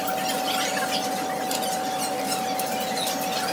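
A steady, single-pitched whine that holds one unchanging tone, over restaurant background noise with faint clinks of cutlery.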